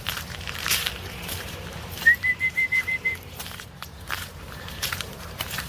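Footsteps on a gravel path, with one whistle of about a second a little over one and a half seconds in, held at a single high pitch and broken into quick pulses.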